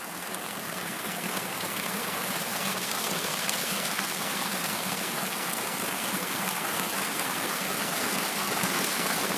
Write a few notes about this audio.
parcours de l'huveaune sur son premier mètre vers la mer, Course of the huveaune sur son premier mètre towards the sea